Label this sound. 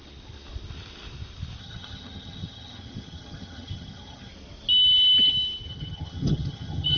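dog whistle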